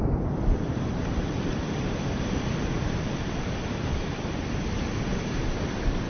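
Surf washing up a sandy beach, a steady noisy rush with wind buffeting the microphone; the hiss of the wash grows louder about half a second in.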